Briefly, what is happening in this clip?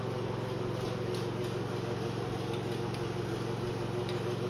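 Steady mechanical hum of an engine or motor running.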